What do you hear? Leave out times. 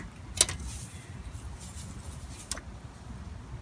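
Hens pecking feed from the metal trough of a Grandpa's Feeder treadle feeder.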